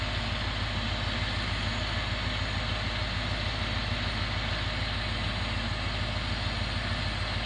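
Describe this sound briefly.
Diesel engine of an SRT DHW-400 rail maintenance vehicle running steadily with a low, even pulse.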